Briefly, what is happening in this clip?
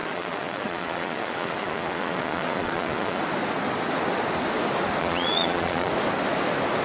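Ocean surf breaking on a sandy beach.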